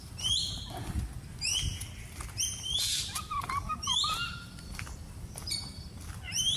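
A bird calling over and over, short high chirps that drop in pitch, repeating at uneven gaps of about a second.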